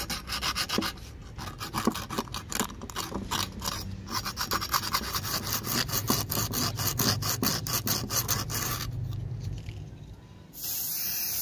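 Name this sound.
sandpaper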